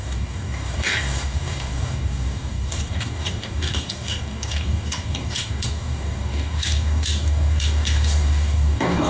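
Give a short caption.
Scattered metallic clinks and clanks as a steel bearing-installer tool plate and its hardware are loosened and lifted off a motorcycle transmission case.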